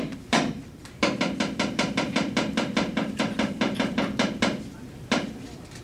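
Balinese dalang's wooden cepala knocking on the wooden puppet box: two single knocks, then a fast even run of about eight knocks a second for some three and a half seconds, then one last knock. The knocks are the dalang's cues for the kayonan (tree-of-life puppet) as it moves on the screen.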